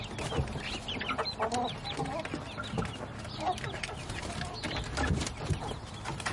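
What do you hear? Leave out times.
A flock of backyard chickens clucking and chattering, many short calls overlapping throughout, with a few scattered scuffs and knocks among them.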